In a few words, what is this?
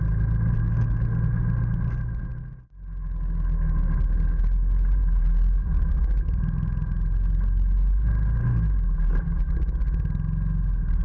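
ATV engine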